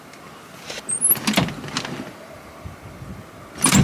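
Handling noises inside a car's cabin: a few faint knocks and rustles around the middle, then one sharp knock just before the end.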